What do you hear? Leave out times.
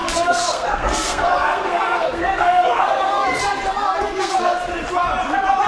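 Gloved punches landing in a boxing exchange: a dozen or so sharp smacks at irregular intervals, most of them in the first part. Underneath runs the steady shouting and calling of the ringside crowd.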